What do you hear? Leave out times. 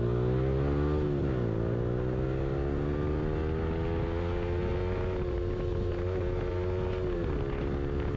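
Yamaha R15M's single-cylinder engine heard from the rider's seat while riding.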